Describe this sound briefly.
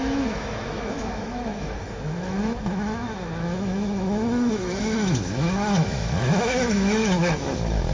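Hyundai i20 WRC rally car's turbocharged 1.6-litre four-cylinder engine revving hard as it laps the course. Its pitch climbs and drops again and again through gear changes and lifts for corners.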